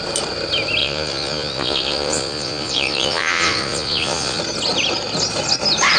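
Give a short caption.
Red fox barking.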